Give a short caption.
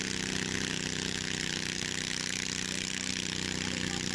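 Garden tractor engine running steadily at high throttle under heavy load while pulling a weight-transfer sled.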